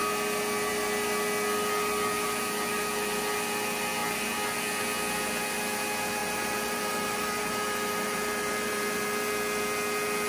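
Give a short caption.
DMS gantry CNC router milling, its spindle and cut giving a steady whine of several notes over a hiss.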